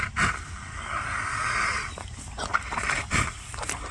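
A horse breathing hard through flared nostrils right at the microphone: several long, airy breaths in and out, the longest lasting about a second. The breathing is labored, a sign that the horse is struggling. A couple of brief knocks sound near the start and shortly after three seconds in.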